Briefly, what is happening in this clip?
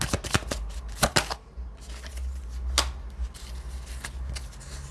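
A deck of divination cards being shuffled by hand.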